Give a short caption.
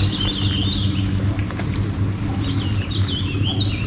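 Boat motor humming steadily.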